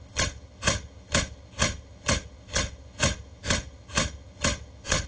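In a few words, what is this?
clock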